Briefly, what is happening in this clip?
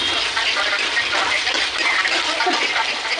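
Chicken and potato curry sizzling in an open metal kadai.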